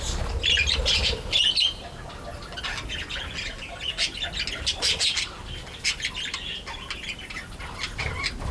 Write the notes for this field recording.
little zoo's inhabitants, parrots